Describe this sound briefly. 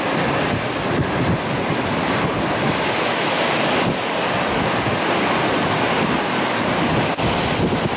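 Hurricane-force wind with wind-driven rain in Hurricane Harvey's eyewall: a loud, steady rush that swells and dips with the gusts, with wind buffeting the microphone.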